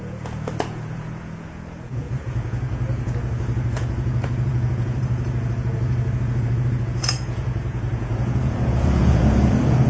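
A steady low mechanical hum that swells from about one and a half seconds in, with a few light metallic clicks as a rocker arm shaft is fitted into a Yamaha Mio cylinder head by hand.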